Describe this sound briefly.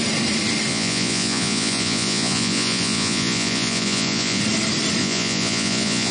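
Sawmill band saws running and cutting timber logs.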